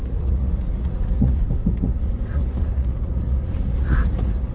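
Ford pickup's engine running low and steady as the truck crawls over a slippery, rutted grass slope, with a couple of dull knocks about one and a half and two seconds in.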